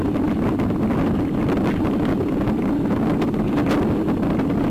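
Loud, steady rough rumble and rattle of a bicycle-mounted camera jolting over cobblestones, with wind on the microphone.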